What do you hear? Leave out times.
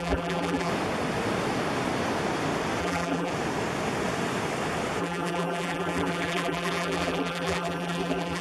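Ocean surf breaking and washing up a sandy beach: a steady rush of waves that eases briefly a couple of times.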